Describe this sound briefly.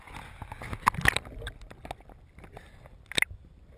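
Water sloshing and gurgling against a GoPro's waterproof housing as it bobs at the surface and dips under, with frequent sharp knocks and clicks on the housing.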